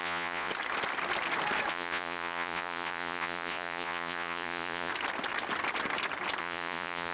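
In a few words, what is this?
crowd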